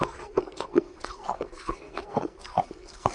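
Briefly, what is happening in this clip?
Biting and chewing a packed block of powdery frost ice, close-miked: a dense, continuous run of crisp crunches and crackles, some bites louder than the rest.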